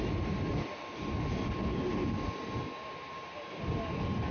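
Running noise of a moving train heard from on board: a low rumble and rattle that eases off briefly twice, with a faint steady whine throughout.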